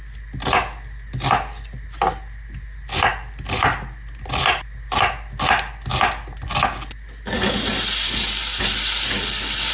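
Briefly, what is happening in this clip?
Chef's knife chopping a peeled onion on a wooden cutting board.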